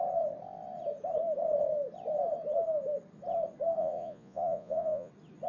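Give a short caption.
Spotted dove cooing over and over, phrase after phrase with only a few short pauses. Faint high chirps repeat steadily behind the cooing.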